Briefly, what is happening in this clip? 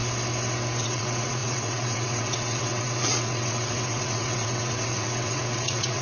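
Steady low hum with a hiss over it.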